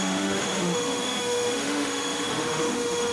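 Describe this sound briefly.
Upright vacuum cleaner running while pushed back and forth over carpet: a steady motor whine with high tones over a rushing hiss, and a lower hum that rises and falls with each stroke. A few short knocks.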